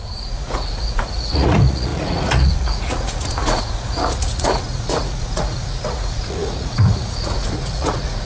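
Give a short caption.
Crickets chirping in a steady high trill.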